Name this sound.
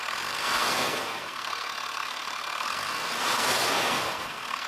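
diesel engine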